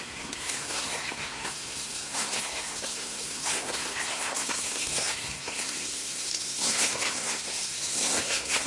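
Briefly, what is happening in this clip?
Garden hose spraying water.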